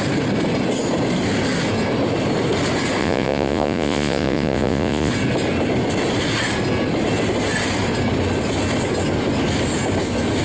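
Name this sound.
freight train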